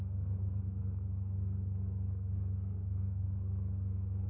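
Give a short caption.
A steady low hum with no change in pitch or level, and a few faint clicks and taps on top.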